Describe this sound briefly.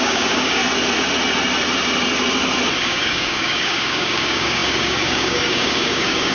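Sawmill band saw headrig machinery running steadily, a continuous mechanical hum and hiss with no strokes or rhythm.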